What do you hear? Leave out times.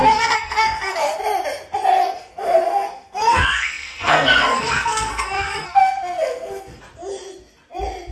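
A toddler laughing hard, belly laughs in repeated bursts with short breaks between.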